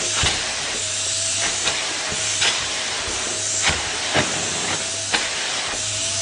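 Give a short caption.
Vacuum cleaner running steadily as its hose nozzle is worked over sofa upholstery, its motor tone stepping up and down a little at times. Sharp knocks and taps are scattered through.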